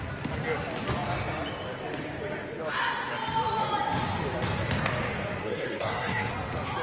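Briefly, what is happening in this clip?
Indistinct chatter of several people echoing in a large sports hall, with occasional thuds of a basketball bouncing on the court floor.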